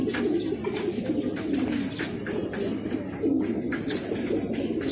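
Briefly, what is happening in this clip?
Racing pigeons cooing continuously.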